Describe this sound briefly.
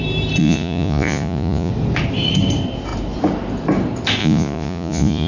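Irregular light clicks and taps of kitchen utensils and dishes during hand-shaping of karanji pastry, with short high whines now and then.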